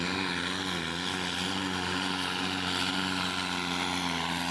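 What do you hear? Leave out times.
Modified pulling tractor's diesel engine at full power, dragging a weight sled. Its note holds steady.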